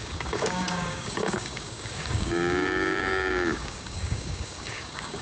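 A cow moos: a short, low call about half a second in, then a longer moo of a little over a second around two and a half seconds in. Both are faint.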